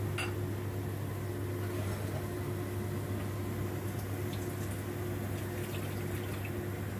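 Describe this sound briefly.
Snow peas, carrots and bell pepper cooking in a little liquid in a pan, with a few faint pops and clicks.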